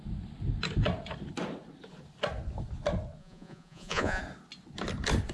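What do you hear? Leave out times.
Scattered metal clicks and knocks of a T-handled wrench being fitted to and worked on a chainsaw's bar nut.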